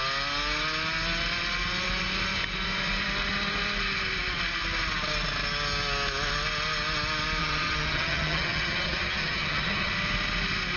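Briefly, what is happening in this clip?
Go-kart engine running hard, its pitch rising and falling with the throttle.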